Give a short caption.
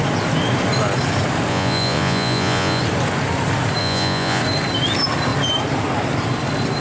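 Many small motorbike engines running together with a crowd of voices talking over them, a steady busy din.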